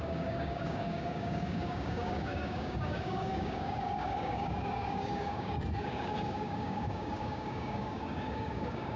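An electric train runs on nearby tracks with a steady rumble, its motor whine rising slowly in pitch. A few dull thumps come through partway in.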